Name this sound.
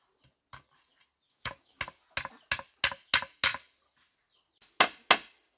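tool strikes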